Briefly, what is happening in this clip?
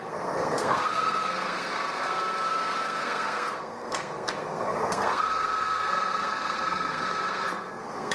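TOS SN63B lathe running with a steady mechanical hum.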